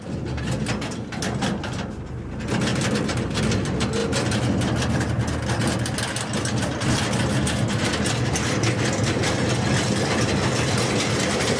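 A vehicle engine running steadily close by, growing louder about two and a half seconds in and then holding an even pitch.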